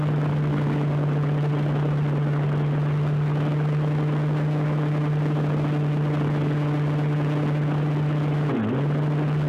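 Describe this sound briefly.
Brushless electric motor and propeller of an RC model Cessna 182 running steadily at high throttle in flight, a loud even whine over a rush of air noise.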